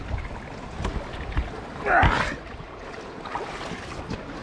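Water sloshing around a grounded sailboat's hull, with wind buffeting the microphone and a louder burst of sound about two seconds in.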